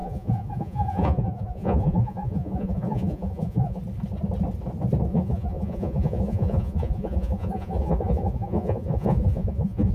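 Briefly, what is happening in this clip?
Fujikyu Railway train heard from inside the passenger car as it runs into the station: a steady low rumble of wheels and running gear, with scattered sharp clicks and knocks from the wheels crossing rail joints and points.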